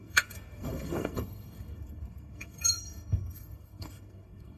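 Metal hand tools clinking: a sharp click as a spanner comes off the sump plug, a brief rustle, then a ringing metallic clink about three seconds in.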